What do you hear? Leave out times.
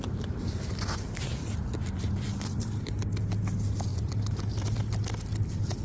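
Beaver chewing leaves and stems close by.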